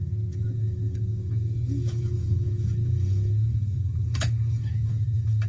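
Bolt cutters and a steel chain being worked: faint metallic clicks and one sharp snap about four and a half seconds in, over a steady low hum.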